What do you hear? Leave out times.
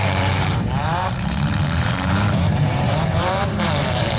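Demolition derby car engines running hard and revving up and down, with repeated sharp crunches and bangs as the cars ram into each other.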